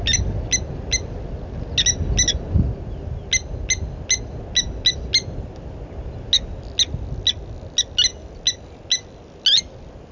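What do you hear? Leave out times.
Birds calling: short, sharp chirps repeated in quick series, at times in fast dense runs, over a steady low rumble.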